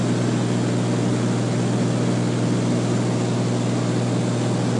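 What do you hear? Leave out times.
Beechcraft Bonanza's piston engine and propeller droning steadily at cruise, heard inside the cabin.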